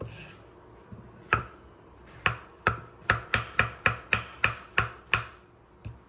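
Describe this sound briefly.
Chef's knife slicing button mushrooms on a bamboo cutting board.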